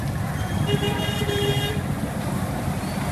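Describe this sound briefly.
Motorbike engine running close by over street traffic.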